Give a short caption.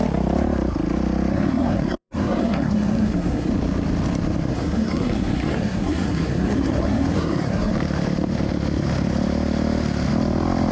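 Off-road trail motorcycle engine running steadily under way, its revs wavering as it rides.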